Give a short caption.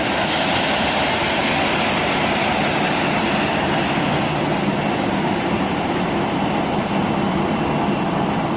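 Boeing 737-800's CFM56-7B turbofan engines running at taxi power as the airliner taxis close by: a loud, steady rumble and hiss with a faint high whine.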